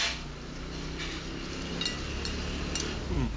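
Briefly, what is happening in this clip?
Someone eating noodles with chopsticks.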